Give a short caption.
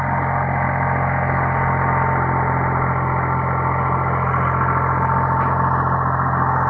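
International Harvester 385 tractor's diesel engine running steadily while it drives a bush hog rotary cutter through pasture grass, with a steady high whine above the low engine sound.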